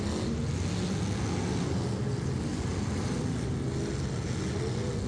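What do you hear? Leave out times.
Several demolition derby cars' engines revving together at once, their pitches rising and falling.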